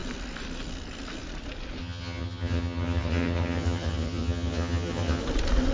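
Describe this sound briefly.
Mountain bike riding fast on a dirt singletrack: the tyres hum and rumble on the packed dirt, with small rattles and clicks from the bike and wind buffeting the camera microphone.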